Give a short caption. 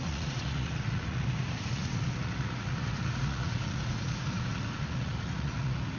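Tractor engine running steadily at low revs.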